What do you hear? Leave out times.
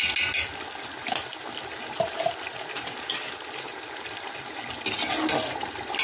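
Metal slotted spoon stirring and scraping chicken pieces in a large aluminium pot, with irregular clinks and knocks against the pot, over a steady watery hiss of the meat cooking in its juices.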